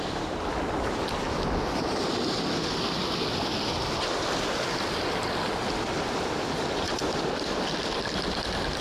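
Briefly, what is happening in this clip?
Surf washing over a rocky shore, with wind buffeting the microphone.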